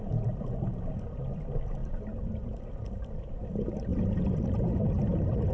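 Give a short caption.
Scuba diver breathing through a regulator underwater.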